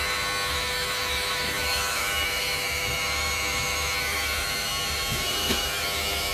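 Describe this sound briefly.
Electric hair clipper running with a steady buzz while it trims short hair at the nape of the neck.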